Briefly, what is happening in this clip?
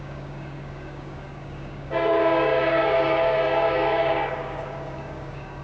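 Freight locomotive air horn sounding a grade-crossing sequence from a CSX SD70MAC: a series of long and short blasts with gaps between them.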